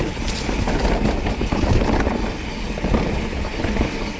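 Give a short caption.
Mountain bike rattling and clattering over a rough trail.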